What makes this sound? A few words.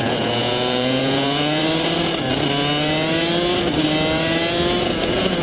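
kart engine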